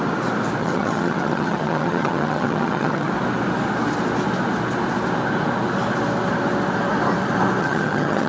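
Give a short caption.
Steady running noise heard inside the passenger cabin of a 500 Series Shinkansen travelling at speed: a continuous rumble and rush of wheels on rail and air.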